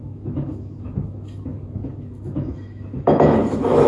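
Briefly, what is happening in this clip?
Spatula scraping raspberry coulis out of a bowl onto a cheesecake: light taps and scrapes.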